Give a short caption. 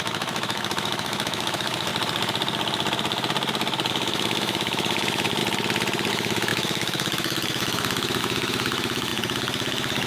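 Loud engines of modified racing rice tractors running and revving.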